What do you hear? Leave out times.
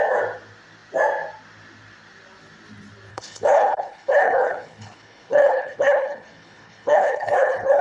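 Dogs barking in shelter kennels.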